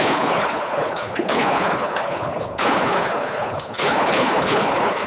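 Glock 19 9mm pistol fired at a slow pace: about four loud shots, one every second and a half or so, each trailing off in a long echo in an indoor range.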